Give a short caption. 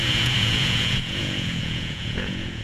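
Off-road racing dirt bike engine at race pace, heard from a helmet-mounted camera, revving up and falling back over and over as the rider works the throttle and gears.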